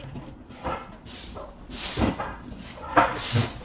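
Broom sweeping a hard floor: three main swishing strokes, the loudest near the end, with lighter scuffs between.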